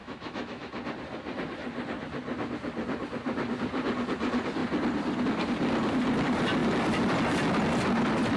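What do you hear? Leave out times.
Steam locomotive SDJR 7F 2-8-0 No. 53808 working a train.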